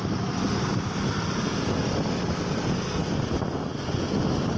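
Motorcycle running along in slow traffic, its engine rumbling steadily, with wind buffeting the microphone.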